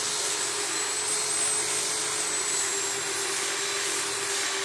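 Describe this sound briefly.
Handheld power tool with a sanding disc running steadily as it sands the cured black resin inside a wooden bathtub: a constant motor whine over a rasping hiss, the pitch wavering slightly as the disc is pressed and moved, dropping a little later on.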